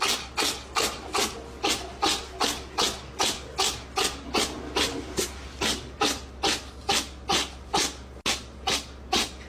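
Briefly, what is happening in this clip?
A cat licking right at the microphone.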